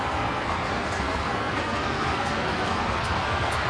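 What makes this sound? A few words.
animal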